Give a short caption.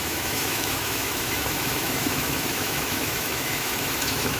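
Red chili masala frying in oil in a clay pot: a steady, even sizzle with no stirring strokes.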